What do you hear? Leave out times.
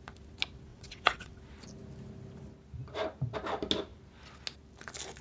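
Small plastic slime containers being handled and opened, with lids clicking and snapping, and sticky orange jelly slime being pressed and poked with the fingers: scattered sharp clicks and short crackly, wet sounds.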